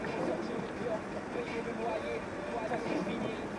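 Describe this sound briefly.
Steady car cabin noise while driving over a snow-packed street, with people's voices talking over it.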